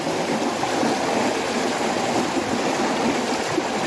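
Floodwater channelled between fences down a narrow walkway, running fast in a steady, loud rush.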